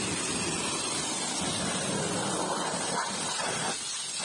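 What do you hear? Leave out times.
High-pressure washer spray hissing steadily against a car's body, glass and wheel.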